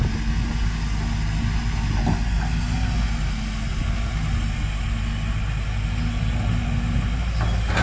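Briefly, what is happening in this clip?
Kobelco SK200 tracked excavator's diesel engine running at a steady speed while the machine digs and swings.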